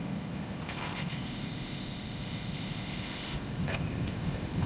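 Light handling clicks of small parts and tools on a workbench over a low, steady hum, with one sharper click a little over a second in.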